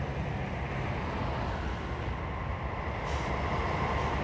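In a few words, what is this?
truck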